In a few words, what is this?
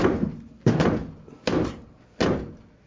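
tyre kick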